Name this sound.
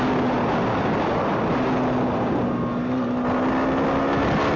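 motorcycle engine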